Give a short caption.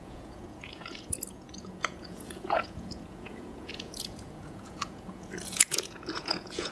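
Close-miked biting and wet chewing of rice-paper-wrapped instant noodles in chili sauce, with scattered sharp clicks.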